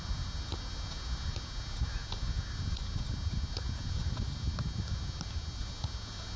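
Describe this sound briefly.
Soccer ball being struck repeatedly with the foot.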